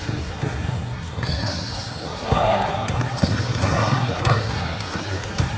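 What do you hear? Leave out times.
Basketball dribbled and bouncing on the hardwood floor of a large gym during a game, under indistinct shouts and chatter from players and spectators.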